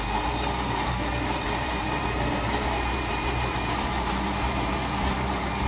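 Countertop electric blender running steadily, its motor whirring as it blends apple, soaked oats, chia and flax seeds with water.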